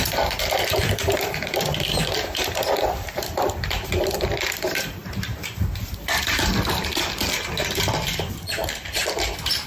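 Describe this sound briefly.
Asian small-clawed otter knocking and rattling a small plastic basket toy: irregular clicks, taps and clatter.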